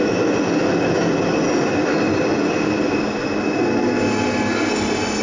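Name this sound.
train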